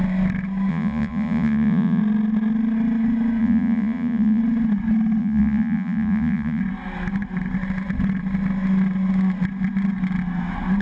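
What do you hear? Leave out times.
Suzuki sport motorcycle's engine pulling steadily uphill, heard from on board with wind rushing over the microphone.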